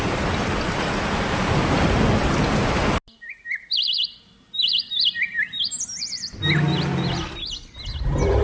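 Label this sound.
rain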